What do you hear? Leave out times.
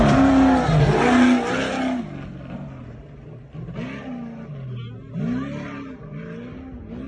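Off-road race truck passing close at full throttle.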